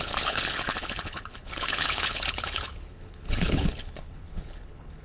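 Eurasian jay bathing in a shallow pool: two bursts of splashing and fluttering wings in the water, then a shorter, heavier flurry about three and a half seconds in, over the faint trickle of the stream.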